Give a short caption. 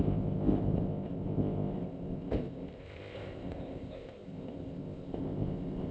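Nissan Navara D22 4WD's engine running, heard as a steady, muffled low rumble through the bonnet-mounted camera.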